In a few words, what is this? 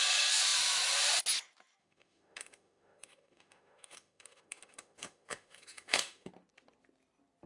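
hole saw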